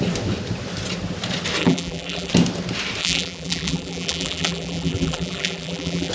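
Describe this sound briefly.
Wood fire crackling in a clay cooking stove, with scattered sharp pops and knocks of sticks being fed into the flames.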